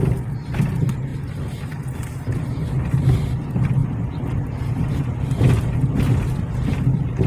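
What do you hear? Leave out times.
Car driving at low speed, heard from inside the cabin: a steady low drone of engine and tyres, with a few short knocks along the way.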